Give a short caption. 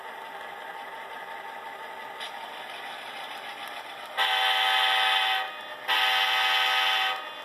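Sound decoder in a model diesel locomotive playing a steady diesel idle through its small speaker.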